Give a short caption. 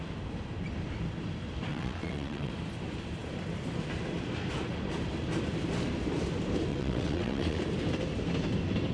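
Freight train cars rolling past: a steady rumble of steel wheels on rail with irregular clicks as the wheels cross rail joints.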